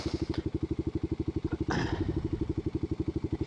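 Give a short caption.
Single-cylinder dual-sport motorcycle engine idling steadily while the bike stands still.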